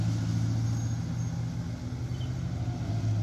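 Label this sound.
truck engine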